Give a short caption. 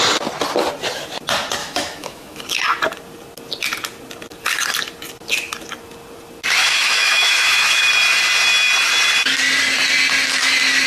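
Carrots and broccoli pouring out of bags and rattling into a glass chopper bowl.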